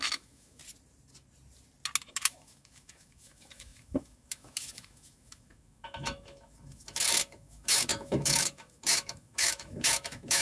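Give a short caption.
Hand ratchet clicking as it turns a 7 mm hex bit in a brake caliper bolt.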